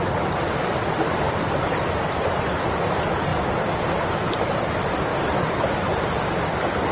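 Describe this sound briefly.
Shallow river running over gravel and stone riffles: a steady, even babbling rush of water.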